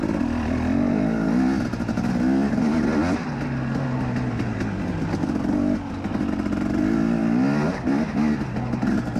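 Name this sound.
dirt bike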